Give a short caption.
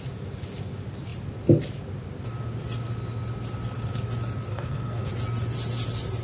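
Mascarpone cheese and powdered sugar being mixed in a glass bowl. First comes a fast run of scraping strokes over a steady low hum.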